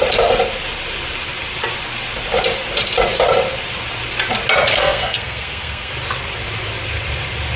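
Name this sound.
frying food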